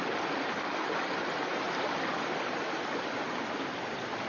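Steady, even rushing hiss with no distinct sounds in it.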